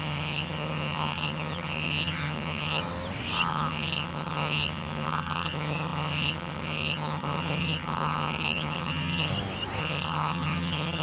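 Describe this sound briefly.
A herd of wildebeest calling: a constant, overlapping chorus of nasal, honking grunts, many animals at once.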